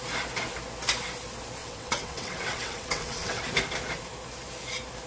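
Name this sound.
frying food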